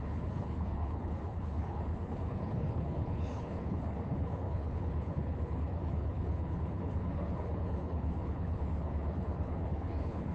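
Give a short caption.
Tyne and Wear Metro Class 994 Metrocar running between stations, heard from inside the passenger saloon: a loud, steady low rumble of wheels on rail and running gear.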